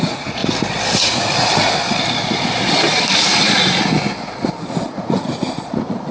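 Ford Kuga SUV crawling over rough snowy ground: the engine runs under a haze of noise, and the tyres and body give irregular crunches and knocks.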